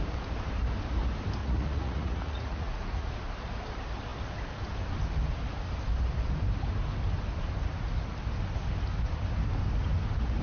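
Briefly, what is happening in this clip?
Steady rain falling.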